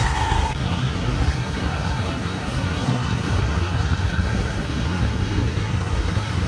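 Shikara boat's motor running steadily under way, a low even drone with the wash of churned water around the hull.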